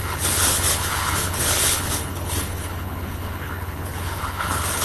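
Crushed jaggery being scraped and pushed by hand off a plastic board into a steel pot of water, a rough scraping rasp in a few short spells.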